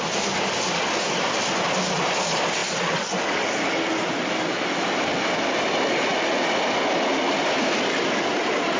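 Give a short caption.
Steam locomotive and its carriages passing at speed.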